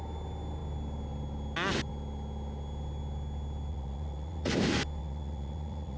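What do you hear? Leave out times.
Piper PA-28 light aircraft engine running steadily in cruise, heard inside the cabin.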